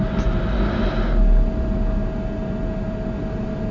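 Ballpoint pen scratching on paper for about a second near the start as a line is drawn, over a steady background hum.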